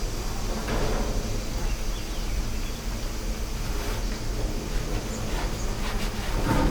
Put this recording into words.
tree branches on the top of metal shed, moved by wind, dry leaves inside, steps, distant thunder, cicadas ...